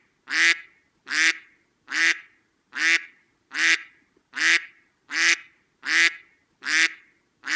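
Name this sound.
duck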